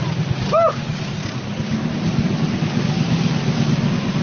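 A four-wheel-drive ATV engine running steadily, with a brief loud pitched call rising and falling about a second in.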